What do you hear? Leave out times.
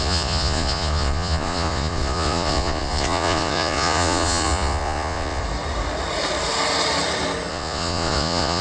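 Late Model stock car's V8 engine running hard at racing speed, heard from the car's onboard camera, with the noise of the car at speed.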